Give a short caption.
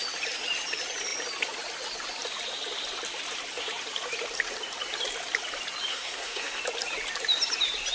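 Steady rain falling, a continuous even hiss, with many short, high-pitched chirps and squeaks scattered over it.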